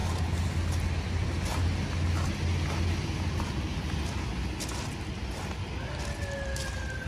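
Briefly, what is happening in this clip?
A steady low engine drone.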